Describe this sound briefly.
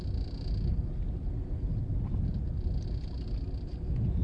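Steady low rumble of a fishing boat's engine idling.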